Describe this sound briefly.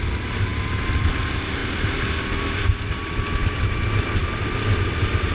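Go-kart engine running at speed, heard from onboard, its pitch rising and falling slowly as the kart accelerates and slows through the corners, over a low wind rumble on the microphone.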